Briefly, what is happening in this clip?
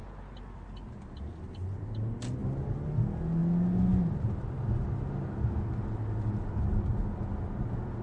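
Inside the cabin of a 2023 Opel Grandland GSe plug-in hybrid.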